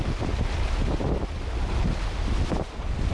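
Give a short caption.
Wind buffeting the microphone over water rushing and splashing under a windsurf board planing across choppy sea, with irregular slaps as the board hits the chop.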